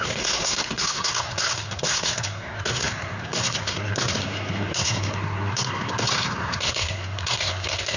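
Repeated sharp cracks, irregular at about two to three a second and starting about half a second in, from a mondioring decoy's stick striking during bite work with a Belgian Malinois.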